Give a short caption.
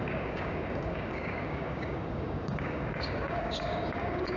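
Table tennis ball clicking sharply off bats and the table in a large hall, in bursts of rallies.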